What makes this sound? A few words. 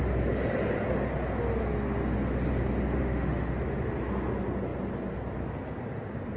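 voices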